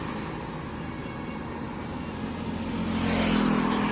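Road traffic: a vehicle passes about three and a half seconds in, over a steady low engine hum.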